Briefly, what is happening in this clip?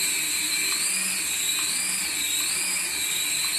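High-pitched whine of a toy RC helicopter's small electric rotor motors.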